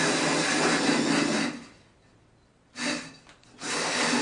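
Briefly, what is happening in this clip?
Handheld power tool running against the sheet-metal front panel of a Lada Niva, grinding rust and paint off the bodywork. It runs in several bursts with short pauses between.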